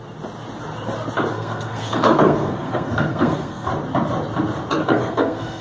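Hand screwdriver turning fixing screws into a clothes dryer's sheet-metal frame: irregular scraping and clicking of metal on metal, loudest a little past two seconds in.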